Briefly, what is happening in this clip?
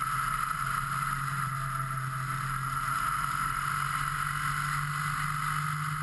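Motorcycle engine running at road speed with steady wind rush on the microphone.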